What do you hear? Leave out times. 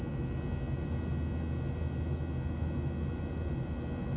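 Steady jet engine roar heard inside the cabin of a Boeing 737-800, from its CFM56-7B turbofans, with a deep rumble and a thin high whine over it. The tone of the whine changes abruptly a few times.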